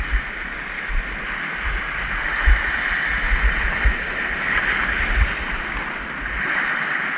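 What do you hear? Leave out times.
Small sea waves washing against a rocky shore in a steady hiss, with irregular gusts of wind buffeting the microphone.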